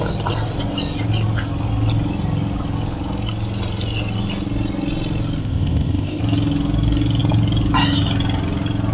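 Close-up eating of braised pork trotters: soft chewing and a few faint clicks from chopsticks and the sticky skin being pulled. These sit over a steady low hum that runs throughout.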